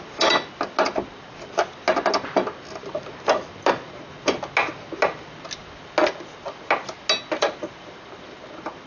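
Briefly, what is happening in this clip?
Hand ratchet wrench clicking in short, irregular runs of sharp ticks as bolts on a metal TV mount bracket are tightened back up.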